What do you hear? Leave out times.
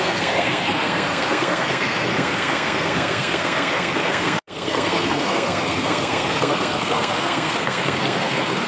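Rushing water of a small waterfall pouring over the rocks of a stream, a steady loud hiss.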